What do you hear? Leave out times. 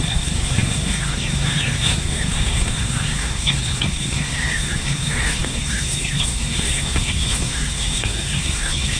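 Many birds calling in short, scattered chirps over a steady low background.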